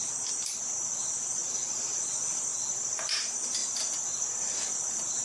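Steady high-pitched insect trill, with three sharp clicks of tools and metal parts being handled as a scooter carburetor is worked loose, about half a second in, halfway through and near the end.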